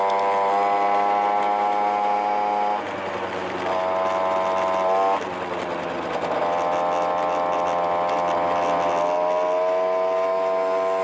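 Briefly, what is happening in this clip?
A Honda Tact AF24 scooter's 50cc two-stroke engine running under way, with loud intake noise from an aftermarket air cleaner. The note dips briefly a few times as the throttle eases off.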